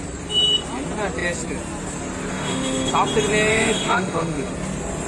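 Roadside traffic noise with vehicles running by and people talking nearby.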